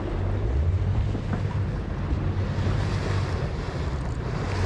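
Wind buffeting the microphone on a fishing boat at sea, over a steady low rumble and the wash of water.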